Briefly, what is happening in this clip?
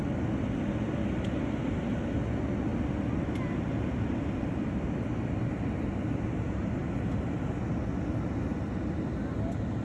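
Steady, loud cabin noise of a jet airliner in cruise flight: an even, deep rumble of engines and airflow heard from inside the cabin.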